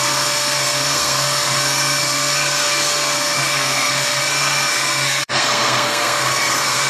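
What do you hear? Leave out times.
DeWalt random orbit sander running on an end-grain hardwood board, with a shop vacuum pulling dust through its hose: a steady whine over a low hum.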